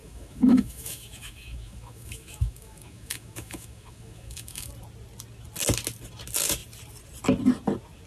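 Scrap paper strips being handled and torn, in short scattered bursts, with two louder tears about two-thirds of the way through.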